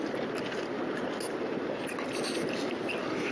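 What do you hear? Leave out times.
French bulldog licking its nose and lips after drinking, with small wet mouth clicks over steady background noise.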